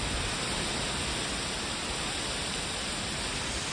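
Steady wind blowing through autumn trees, with dry fallen leaves rustling in it.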